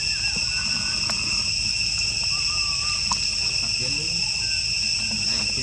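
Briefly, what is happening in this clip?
Steady chorus of insects, a high unbroken buzzing at several pitches at once, over a low rumble.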